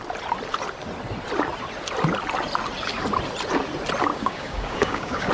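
Shallow muddy water splashing and sloshing in irregular strokes as a lion's legs wade around a hippo carcass.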